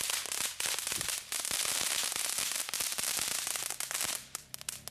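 Small category 1 crackling firework going off: a dense, rapid crackle of many tiny pops that thins out to a few last pops near the end.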